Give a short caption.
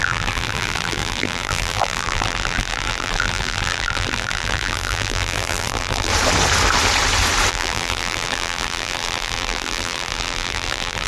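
Fish steaks sizzling steadily as they shallow-fry in hot mustard oil in an aluminium kadhai, with a few short clicks and scrapes of the metal spatula turning them.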